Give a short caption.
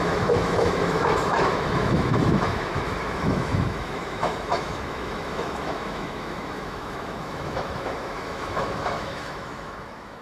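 Passenger train pulling out, its wheels clacking over the rail joints and points.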